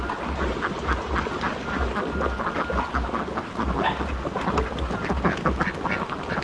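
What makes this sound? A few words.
duck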